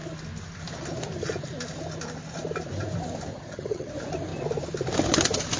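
Domestic pigeons cooing in a loft, a low murmuring coo going on and off, with a few sharp sounds of wings flapping near the end.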